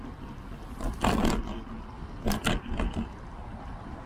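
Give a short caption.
Riding noise picked up by a bike-mounted action camera.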